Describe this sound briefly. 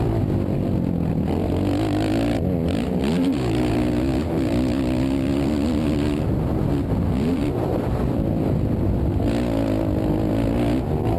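Racing ATV engine revving up and dropping back over and over as the rider accelerates out of turns and backs off, heard from on board the quad, with constant wind rush over the helmet microphone.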